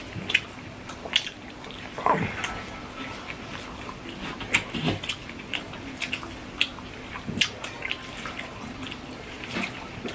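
Wet chewing and mouth clicks from people eating rice and fish curry with their hands, fingers mixing the food on steel plates: many short, sharp, wet clicks at an uneven pace.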